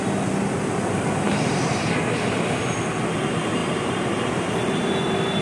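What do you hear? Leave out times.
Steady road traffic noise from a busy street.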